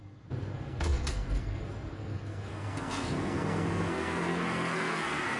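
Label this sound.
scooter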